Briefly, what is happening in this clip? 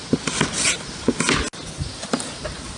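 Kitchen knife cutting raw carrots into strips on a wooden cutting board.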